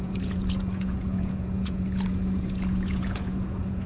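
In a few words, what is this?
trolling motor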